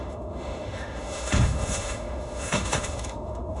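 Two sharp slaps about a second apart, the first and louder one about one and a half seconds in, with a few smaller taps: a freshly landed trout flopping on the ice beside the fishing hole.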